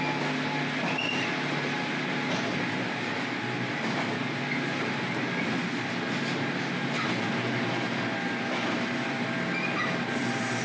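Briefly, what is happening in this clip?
Running sound of a 103 series 1500-subseries electric train, heard inside motor car KuMoHa 103-1514 while under way: a steady hum from the motors and gears, with frequent clicks of the wheels over rail joints.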